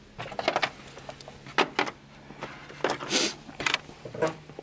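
Steel sockets clinking against each other and the plastic of a socket-set tray as a hand sorts through them: a handful of separate short clinks.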